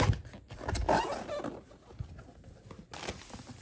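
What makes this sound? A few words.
crinkling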